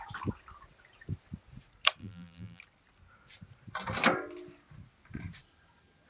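Water splashing and dripping as raw chicken livers are rinsed by hand in a steel pot of water, with scattered soft knocks and a sharp click about two seconds in. A brief pitched squeal about four seconds in is the loudest sound.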